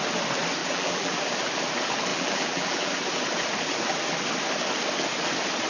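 Mountain stream in full winter flow rushing steadily down a steep bed. The noise is a constant rush of water with no breaks.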